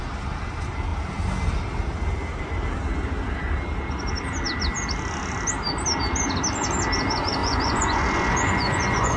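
Jet aircraft engine noise, a broad roar with a steady thin whine, slowly growing louder. A bird chirps in quick high repeated notes over it from about halfway through.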